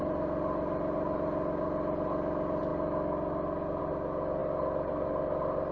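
Small air compressor running with a steady, even hum.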